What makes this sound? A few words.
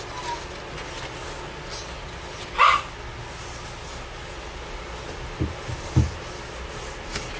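animal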